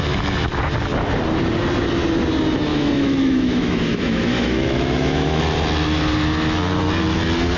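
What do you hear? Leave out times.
Motorcycle engine running under way, its pitch rising and falling repeatedly as the revs change.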